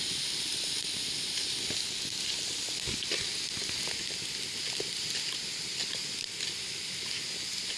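Sliced carrots and onions sizzling in a pan over campfire embers: a steady hiss with scattered sharp crackles and pops, the loudest about six seconds in.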